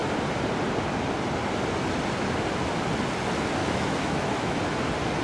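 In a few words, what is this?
surf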